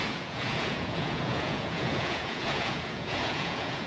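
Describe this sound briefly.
Strong storm wind blowing through trees in gusts, rising and falling, with wind buffeting the microphone.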